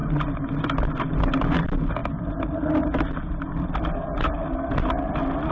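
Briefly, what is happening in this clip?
Electric bike riding through snow: the motor's whine wavers up and down in pitch over the rush of tyres and wind.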